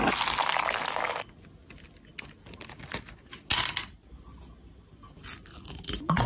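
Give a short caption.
A run of separate kitchen sounds.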